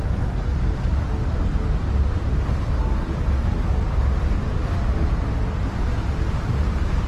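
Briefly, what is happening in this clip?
Outdoor ambience: a steady low rumble.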